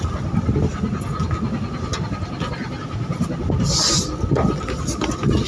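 Wind buffeting the phone's microphone on a ship's open deck at sea: an irregular low rumble under a faint steady high whine, with a short hiss about three and a half seconds in and a few heavier gusts near the end.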